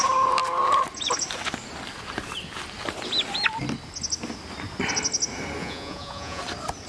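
Chickens calling: a hen's drawn-out call lasting about a second at the start, then a few short high peeps from the young Dark Brahma chicks in the plastic pet carrier, with scattered knocks as the carrier is handled and set down on the shavings.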